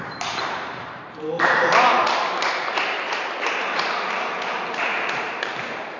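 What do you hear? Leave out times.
Table tennis ball clicking off bats and the table in quick rallies, with voices in the hall. The sound comes in two stretches.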